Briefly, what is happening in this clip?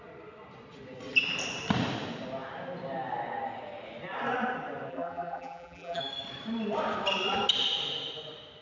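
People talking and calling out in the background, with sharp racket strikes on a shuttlecock at intervals during doubles badminton rallies.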